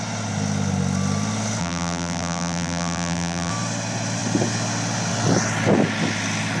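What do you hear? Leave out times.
New Holland L135 skid steer engine running steadily as the machine pushes snow.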